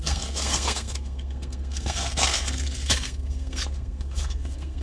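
Plastic packaging being handled and opened, with irregular crinkling and tearing and a sharp click about three seconds in, over a steady low hum.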